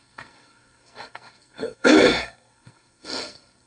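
A man coughing close to the microphone: one loud cough about one and a half seconds in and a softer one about a second later, with a few faint taps before.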